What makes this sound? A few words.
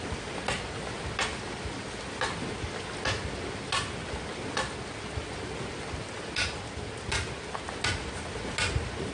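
machete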